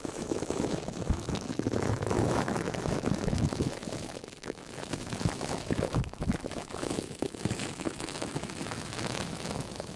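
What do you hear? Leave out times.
Gold-leaf-covered moonstone slime being squeezed, pulled and stretched by hand right on the microphone: a dense, continuous crinkling and crackling of the gold leaf in the sticky slime.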